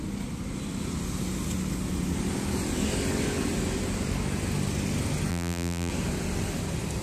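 Heavy traffic of many motor scooters and motorcycles, with a few cars, moving off together: a steady mix of small engines and tyre noise that grows louder from about one and a half seconds in.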